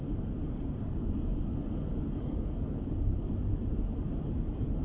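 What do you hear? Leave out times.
Steady low rumble of tyre and engine noise heard inside a car's cabin while it cruises along an open road.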